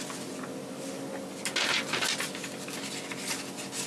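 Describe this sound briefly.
Origami paper being handled and folded by hand: irregular crinkles, taps and crease clicks, busier at times, over a faint steady hum.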